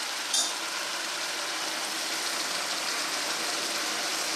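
Chopped onion, brinjal and green chilli frying in oil in a steel kadai with a steady sizzle, as chopped tomatoes are tipped in from a steel plate. A single sharp metal clink, the plate against the pan, about half a second in.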